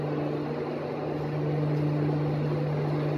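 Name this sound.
diesel engine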